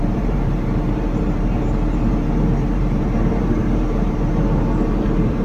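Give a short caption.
Liebherr LTM 1230-5.1 mobile crane running steadily with its engine and hydraulics driving the ballast cylinders during automatic counterweight handling.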